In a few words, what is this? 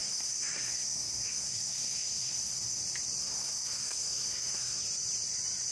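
insects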